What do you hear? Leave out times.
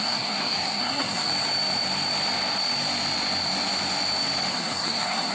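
Propeller aircraft engines running steadily and loudly at close range, a constant high turbine whine over the deep drone of the propellers.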